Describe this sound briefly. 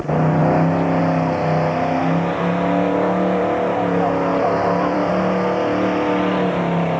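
Square-body crew-cab pickup's engine revving hard at high rpm under the heavy load of a pulling sled.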